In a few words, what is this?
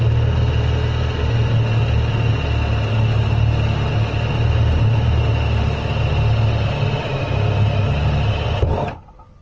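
power drill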